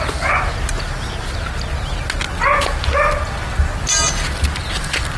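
An animal calling twice, short two-part calls about three seconds apart. A few sharp clicks and a quick rattling series come about three and a half seconds in.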